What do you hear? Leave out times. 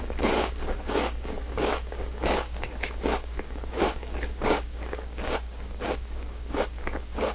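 Close-up biting and crunching of Tim Tam chocolate-coated biscuits.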